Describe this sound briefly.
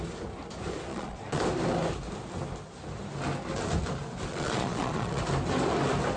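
Latex balloons rubbing against each other as they are handled and pressed into a balloon-ring frame.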